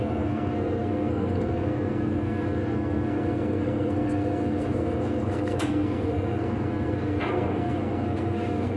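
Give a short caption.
Steady drone of a ship's running engines, several held tones over a deep hum, heard from inside the lube oil sump tank under a stopped main engine. A few brief knocks and rustles from crawling through the tank sound over it.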